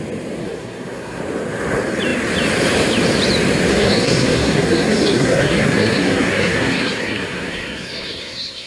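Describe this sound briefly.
Wind buffeting an action camera's microphone on a cruise ship's open deck, with the rush of the sea.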